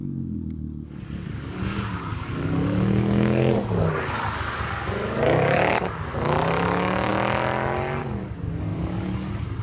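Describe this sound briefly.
Hyundai Genesis Coupe 3.8 V6 with an ISIS cat-back exhaust revved while standing, in separate quick blips that rise and fall.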